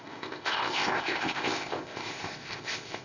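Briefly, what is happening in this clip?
Cardboard packaging handled and opened by hand.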